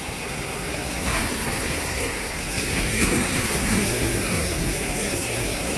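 Steady rush of sea surf washing onto a sandy beach, with wind buffeting the microphone.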